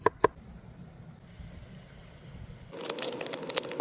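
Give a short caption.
Cooking sounds in quick succession: food sizzling in a cast-iron skillet.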